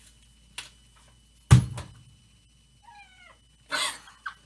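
A house cat meows once, a short bending call about three seconds in. A loud thump comes a little before it, about halfway through.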